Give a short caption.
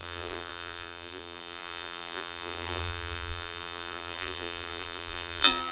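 Bhatura dough deep-frying in hot oil in a steel kadai.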